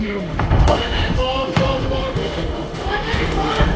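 Men shouting instructions over a boxing bout, with about three sharp thuds of punches landing, the loudest about a second in.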